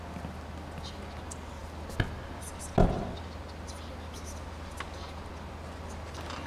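Two sharp knocks on a hard surface less than a second apart, the second much louder with a brief ring after it, over a faint steady low hum.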